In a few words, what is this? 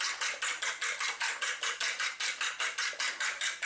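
fork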